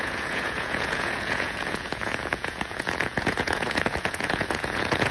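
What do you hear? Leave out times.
A steady, dense patter and hiss of water, like rain falling on a surface, swelling louder several times.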